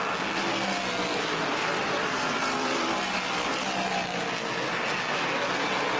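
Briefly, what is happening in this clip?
Engines of a field of modified race cars running around a short oval track: a loud, continuous din, with engine notes rising and falling as the cars circle.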